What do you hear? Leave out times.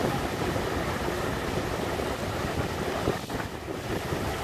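MS Sunnhordland under way.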